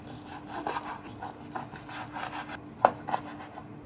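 Chef's knife sawing through a cooked cutlet on a wooden cutting board, a rasping stroke about three times a second. A little after three seconds in come two sharp knocks.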